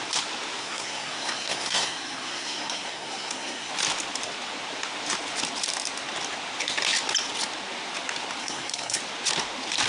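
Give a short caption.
Split green bamboo strips clicking and cracking as they are split, peeled and handled, in irregular sharp clicks over the steady rush of a stream.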